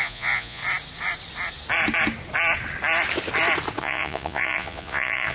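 Ducks quacking: a run of short quacks, quieter and evenly spaced at first, then louder and longer from about one and a half seconds in.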